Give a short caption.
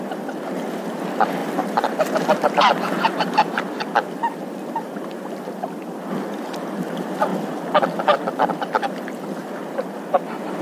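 Barnacle geese calling: short, sharp calls in bursts of several at a time, with pauses between, over a steady background noise.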